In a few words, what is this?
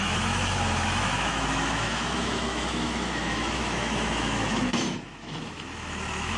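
backhoe engine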